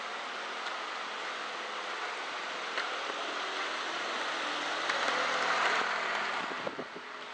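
Steady rushing background noise that grows a little louder around five and a half seconds in and eases after seven, with a few faint clicks.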